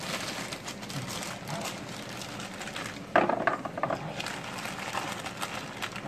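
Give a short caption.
Baby carrots being set down one by one on a metal sheet pan.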